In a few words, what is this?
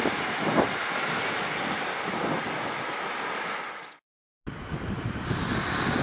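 train horn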